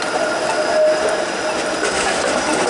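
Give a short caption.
Flexity Outlook low-floor streetcar rolling through curved track, its wheels clicking over the track joints. The wheels give short, steady high-pitched squeals on the curve.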